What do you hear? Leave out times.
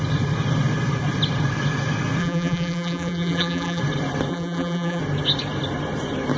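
Freight cars rolling past: a steady rumble of steel wheels on rail.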